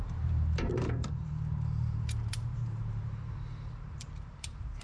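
Scattered light metallic clinks of hand tools being picked up and handled, over a steady low rumble.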